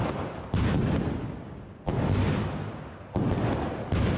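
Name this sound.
fireworks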